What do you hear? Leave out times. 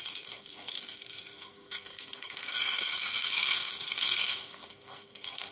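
Slime packed with foam and plastic beads being squeezed, pressed and stretched by hand, giving irregular bursts of crackling and squishing, with beads clicking against a glass dish.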